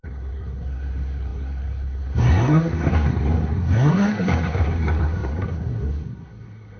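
BMW E90's N55 turbocharged inline-six on an MHD stage 2+ tune, idling, then blipped twice about a second and a half apart. Each rev rises and falls back to idle, with the exhaust burbling as the revs drop.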